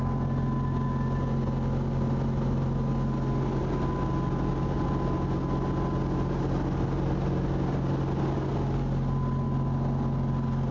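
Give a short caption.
ZIU-9B trolleybus running, heard from inside the cabin: a steady low electric hum and rumble.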